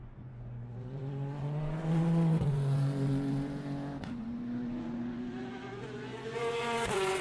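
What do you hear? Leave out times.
Endurance race cars accelerating past through a corner, their engines climbing in pitch and stepping up through the gears. Several cars go by, so the sound swells loud and fades a few times.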